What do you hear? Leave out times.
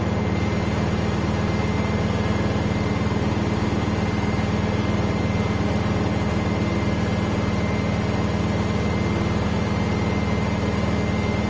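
Beko front-loading washing machine spinning at a steady speed: a constant low motor and drum hum with a thin steady whine above it, with no rise or fall.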